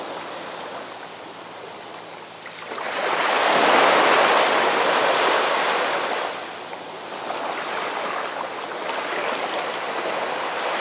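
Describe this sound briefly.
Ocean surf.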